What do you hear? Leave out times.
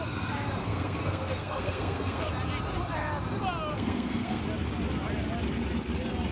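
Drag-race cars' engines running and revving in the staging lanes.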